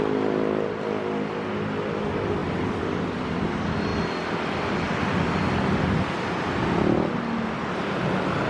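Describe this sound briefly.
Steady rushing jet noise from a twin-engine widebody airliner on final approach, mixed with the hum of road vehicles passing close by several times.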